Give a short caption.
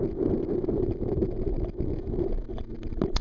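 Steady rush of wind and water on a life-jacket-mounted camera while a kneeboarder is towed at speed behind a speedboat, with scattered knocks and rubbing against the microphone.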